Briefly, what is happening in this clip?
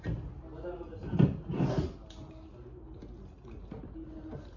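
Voices talking at a meal table, not loud, with eating and table sounds.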